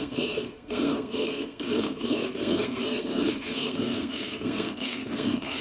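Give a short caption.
Coarse 120-grit Edge Pro Apex sharpening stone, wetted, scraped back and forth along the steel edge of an ESEE-4 knife.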